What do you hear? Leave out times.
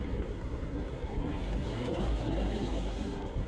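Gentle surf washing on a sandy shore, steady, with a low rumble of wind on the microphone.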